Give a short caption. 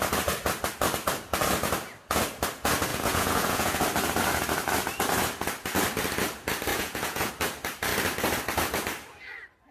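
A long string of firecrackers going off on the ground.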